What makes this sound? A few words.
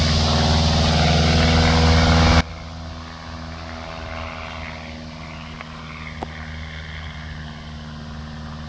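airplane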